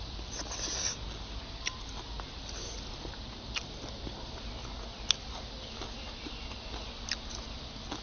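Close-miked chewing of soft steamed fish, with scattered sharp mouth clicks and two brief rustles of food being handled, about a half and two and a half seconds in.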